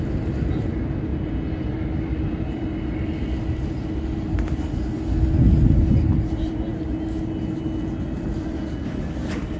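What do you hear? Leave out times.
Outdoor city background noise.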